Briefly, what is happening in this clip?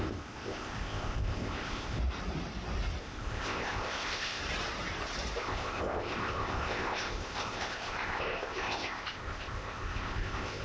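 Strong wind buffeting the microphone over a rough sea, with waves and water splashing around a small boat: a steady, loud rushing noise with a heavy low rumble.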